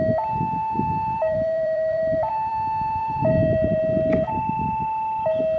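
Level crossing warning alarm sounding a steady two-tone signal, switching between a low and a high tone about once a second, over the low rumble of an approaching diesel locomotive hauling freight wagons.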